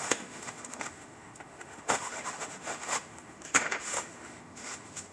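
Knife cutting through packing tape and cardboard on a small parcel, then the cardboard flaps torn and pulled back: irregular crackling and scraping with two sharp snaps, the louder one a little past the middle.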